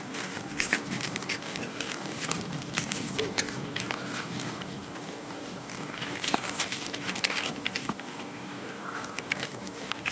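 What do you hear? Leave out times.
Cats chewing and crunching grilled bass and bluegill close to the microphone: a dense, irregular run of wet clicks and crunches as they bite through the fish.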